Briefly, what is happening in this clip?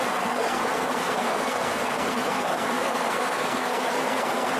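Flowing water rushing steadily, an even hiss and splash with no change in level.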